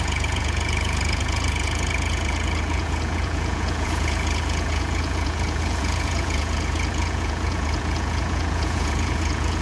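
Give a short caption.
Tractor engine running at a steady speed, powering a paddy threshing machine: a constant low drone with an even mechanical rushing noise above it, unchanged throughout.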